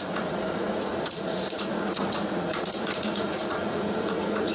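Whole spices (bay leaves, cardamom, cloves, cinnamon, star anise, mace and black cumin) sizzling in hot oil in a pot: a steady hiss with many scattered sharp crackles as the spices temper.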